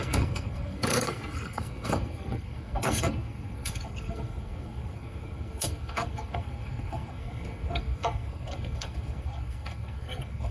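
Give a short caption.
Scattered metallic clicks and clinks as a ratchet wrench and brake parts are worked on a car's rear disc brake caliper.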